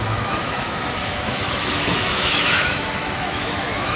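Small electric radio-controlled model cars racing past, their motors whining in high tones that rise and fall as they go by, with a swell of rushing tyre noise as one passes close about two and a half seconds in.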